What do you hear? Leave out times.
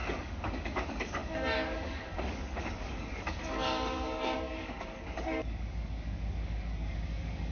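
Diesel freight train passing.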